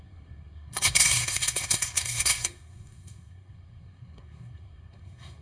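Arc welder laying a short tack weld on a steel nut on threaded rod: a loud, dense crackle lasting under two seconds, starting about half a second in and stopping sharply. A low steady hum runs underneath.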